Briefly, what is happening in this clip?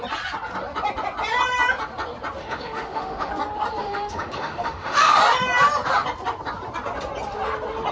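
A flock of domestic chickens, hens and roosters together, clucking and calling continuously, with several louder calls standing out.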